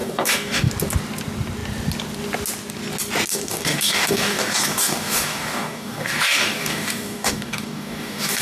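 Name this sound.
cordless screwdriver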